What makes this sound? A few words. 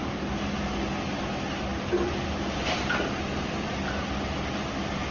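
engine hoist chain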